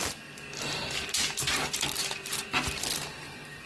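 Slices of bread being laid on a sheet of baking paper in an oven tray: paper rustling and soft taps, with one sharp click a little over a second in.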